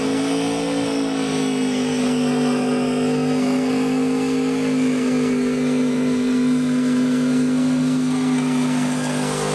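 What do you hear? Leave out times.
A car engine held at high revs through a long burnout, the rear tyres spinning on the pavement. The pitch stays nearly level.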